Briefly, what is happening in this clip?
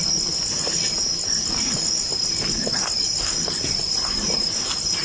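Night insect chorus: a steady, high-pitched rapid trill from crickets. Faint scattered ticks and rustles run under it.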